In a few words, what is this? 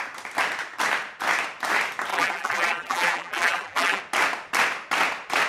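clapping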